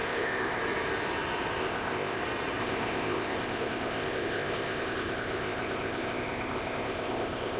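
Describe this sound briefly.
A steady rushing noise, even and unbroken, with no beat or clear pitch.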